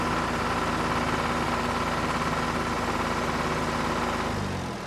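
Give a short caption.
Tractor engine running steadily at a fairly high speed.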